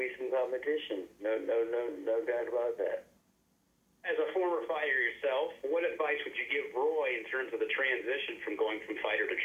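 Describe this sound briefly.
Speech only: a person talking over a conference-call phone line.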